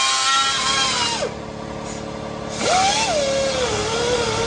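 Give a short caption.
Handheld rotary tool with a wide-tooth burr bit grinding a V-groove along a crack in the molded plastic of a 1968 Pontiac Firebird steering wheel. Its motor whine wavers in pitch as the bit bites.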